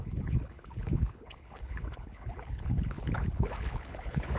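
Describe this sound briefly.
Water splashing and sloshing as a dense crowd of pangasius catfish thrash at the surface, with uneven low rumbling surges underneath.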